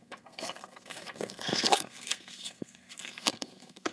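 A sheet of paper rustling and crinkling as it is handled and laid down, mixed with handling knocks and clicks on the phone; the loudest rustle comes a little before halfway.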